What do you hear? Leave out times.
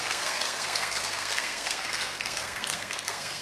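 Audience applauding.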